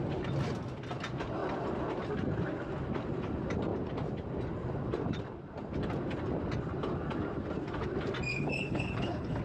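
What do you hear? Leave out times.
Bagnall narrow-gauge steam locomotive heard from its footplate while running along the line: a steady rumble with scattered clicks of the wheels over the track.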